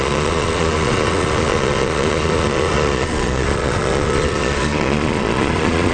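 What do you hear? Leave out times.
Kawasaki Ninja 250R parallel-twin engine held steady at high revs at top speed, under heavy wind rush on the microphone.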